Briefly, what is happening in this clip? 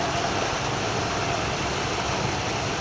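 Steady rushing noise of a strong outgoing tidal current pouring through the inlet, under the low steady hum of a small motorboat's outboard engine pushing against the current.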